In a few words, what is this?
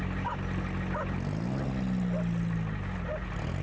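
truck engine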